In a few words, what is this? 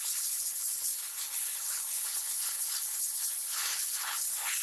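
hiss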